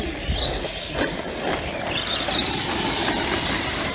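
Electric whine of an RC truck's HPI 4000kv brushless motor, wavering with the throttle and then rising steadily in pitch as the truck accelerates across grass, over a low rumble of the truck running on rough ground.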